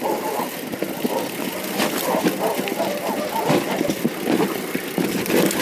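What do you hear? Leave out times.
Mountain bike riding down a rough dirt trail: tyres rolling over dirt and rock and the bike rattling.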